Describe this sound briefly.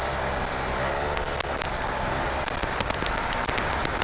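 KRV 180 TCS scooter's engine running while riding, its pitch rising and falling with the throttle, over steady road and wind noise.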